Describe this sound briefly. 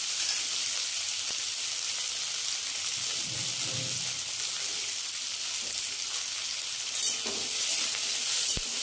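Diced radish and potato frying in hot mustard oil in a wok, with a steady sizzling hiss.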